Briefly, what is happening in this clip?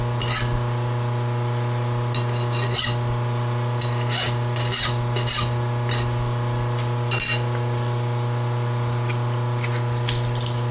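Hand file scraping along the edges of a small machined metal part to deburr it, in short runs of quick strokes with pauses between, over a steady low hum.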